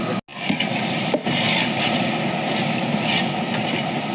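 Steady rushing noise of the stove and the frying pot, with a few scrapes of a long metal ladle against the aluminium pot as the masala is stirred. The sound cuts out abruptly for a moment about half a second in and again at the very end.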